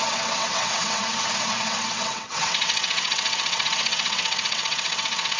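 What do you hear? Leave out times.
Small electric motor and plastic gears of a battery-operated remote-control toy Aston Martin whirring steadily as they drive the car's actions.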